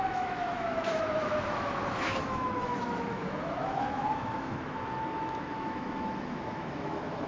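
Emergency vehicle siren wailing: a single tone slides slowly down over about four seconds, swings back up quickly and holds. Three short knocks come about a second apart near the start.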